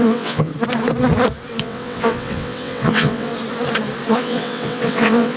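Honey bees buzzing around an open hive, single bees droning past close by with a wavering pitch. Several sharp knocks and scrapes of a metal hive tool against the hive frames come through the buzzing.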